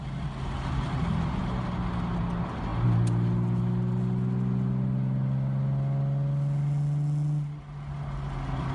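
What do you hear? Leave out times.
A car engine running hard on a track lap.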